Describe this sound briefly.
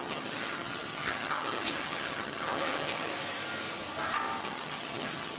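A 12-head rotary syringe filling machine running: a continuous clatter of small clicks and knocks.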